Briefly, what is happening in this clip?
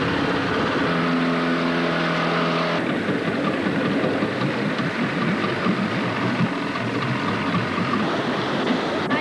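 A boat's motor running steadily, heard with wind noise on the microphone.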